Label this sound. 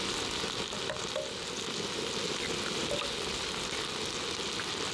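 frying food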